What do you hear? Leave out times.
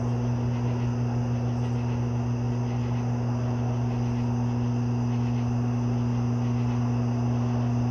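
Crickets chirping in a regular rhythm, with a steady high insect trill, over a loud steady low hum.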